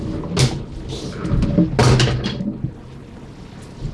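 Small cardboard box being handled and opened, with two sharp knocks about half a second and two seconds in, the second the louder, and light rustling between them.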